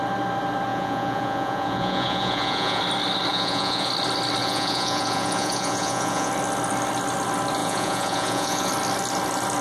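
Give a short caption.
Milling machine running steadily with a motor hum.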